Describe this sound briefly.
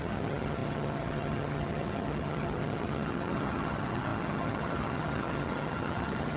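City street traffic: a steady hum of passing buses and cars, with a couple of brief knocks.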